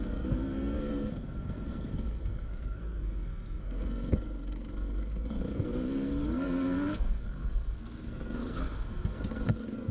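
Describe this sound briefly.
Enduro motorcycle being ridden off-road, its engine revving up and dropping back over and over as the rider works the throttle, with a few sharp knocks and clatter from the bike over rough ground.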